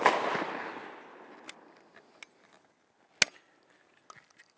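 A single shotgun blast fired through a skeet choke tube, its echo fading over about two seconds. A sharp click follows about three and a half seconds in as the gun is opened.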